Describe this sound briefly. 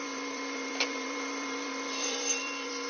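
SawStop table saw running steadily while trimming the overhanging end of a hard maple edge strip off a plywood shelf.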